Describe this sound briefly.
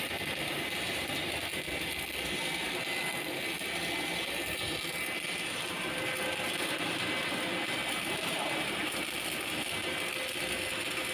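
Electric arc welding: the arc's steady crackling hiss runs on without a break, with a faint steady high whine beneath it.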